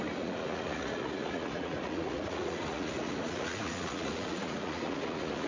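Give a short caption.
A long train of railroad cars rolling steadily past close by, its wheels clattering along the rails in a loud, even, unbroken noise.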